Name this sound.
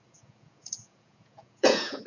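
cough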